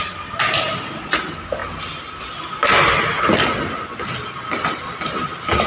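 Footsteps going down a staircase, irregular sharp footfalls with the loudest about two and a half seconds in, each with a short echo, over a faint steady high whine.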